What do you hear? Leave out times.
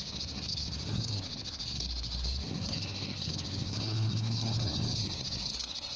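Outdoor ambience.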